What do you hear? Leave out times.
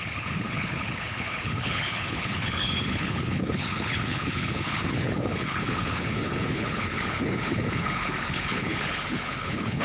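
Heavy diesel truck engines running as trucks manoeuvre slowly. A tractor unit pulling a trailer loaded with two 20-foot shipping containers passes close by in the latter part, and its low engine rumble is the loudest sound.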